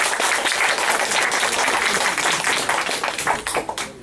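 Audience applauding, steady clapping from many hands that stops abruptly near the end.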